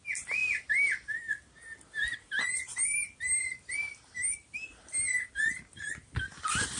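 Newborn puppies squeaking: a quick run of short, high cries, two or three a second, each rising and falling in pitch.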